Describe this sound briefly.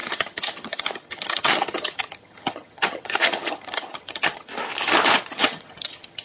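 A thin plastic cereal-bag liner crinkling and rustling inside a cardboard box as it is handled and cut open with scissors. It comes in irregular bursts of crackle with short pauses between them.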